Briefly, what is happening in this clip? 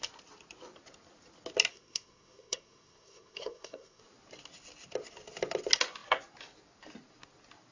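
Hands handling a 3D illusion lamp's black plastic base, flat acrylic panel and power cable on a wooden table: scattered clicks, taps and light knocks at irregular intervals.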